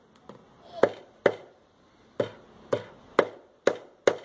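Claw hammer driving nails into a wooden board: a couple of light tapping blows, then about seven firm strikes roughly half a second apart.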